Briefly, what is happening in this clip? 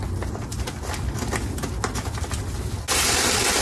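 Plastic bag and paper packet crinkling and crackling as a packet of fish-fry breading is torn open and poured into a bag of perch fillets.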